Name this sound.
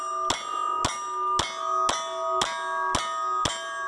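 revolver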